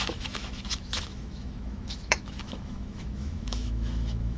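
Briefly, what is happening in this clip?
Paper pieces being handled and set down on a craft table: light rustling with scattered small taps and clicks.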